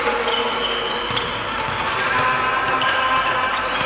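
Basketball bouncing on the court during a game, a few sharp knocks over a steady background of voices.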